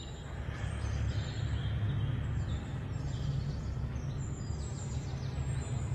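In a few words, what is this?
birds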